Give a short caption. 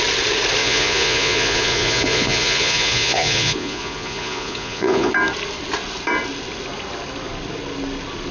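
Onions and red chilli masala sizzling as they fry in oil in an aluminium pot, stirred with a wooden spoon that scrapes and knocks against the pot.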